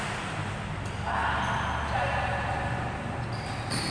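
Badminton rally: rackets striking the shuttlecock, a sharp hit at the start and another about four seconds in, with squeaks of shoes on the court just before the second hit.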